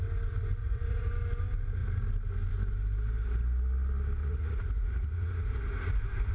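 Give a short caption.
Heavy wind rumble on the microphone of a camera mounted on the outside of a lowered Mk3 Volkswagen Golf, over steady tyre, road and engine noise as the car drives along; the uploader blames the wind noise on the roof racks.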